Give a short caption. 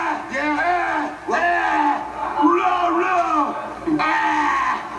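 A man crying out in long, wordless, rising and falling wails.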